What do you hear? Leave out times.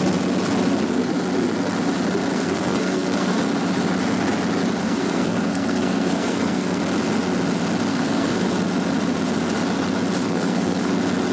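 The Bushmaster 2000 Trimotor's three Pratt & Whitney R-985 radial engines and propellers droning steadily, heard from inside the cabin in flight.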